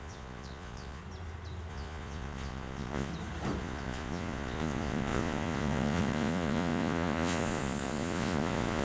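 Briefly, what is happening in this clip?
Diesel freight locomotive approaching and passing, its engine hum giving way to the loud rumble of heavy freight wagons and the clickety-clack of their wheels over the rail joints.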